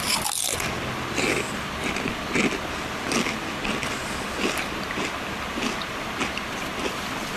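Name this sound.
eating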